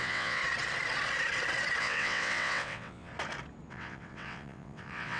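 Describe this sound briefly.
Toy remote-control stunt car clattering down concrete steps in a quick run of hard knocks.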